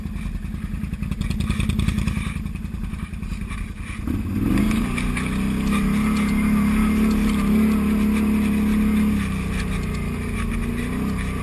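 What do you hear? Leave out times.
Can-Am Outlander 1000's V-twin engine running.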